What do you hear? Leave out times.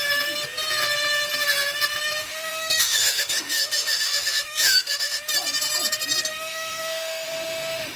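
Small electric rotary carving tool whining at high speed as its bit grinds into the wooden horse figure, the pitch wavering and dipping as the bit bites.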